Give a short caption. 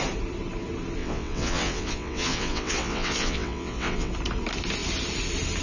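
Scattered light clicks and knocks from things being handled on a kitchen counter, over a faint steady hiss.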